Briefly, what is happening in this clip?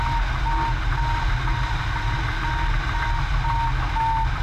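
Wind rushing over the microphone of a hang glider in flight.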